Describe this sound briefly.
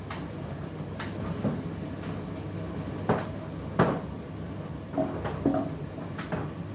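Indesit IDC8T3 8 kg condenser tumble dryer running: a steady low hum from the motor and turning drum.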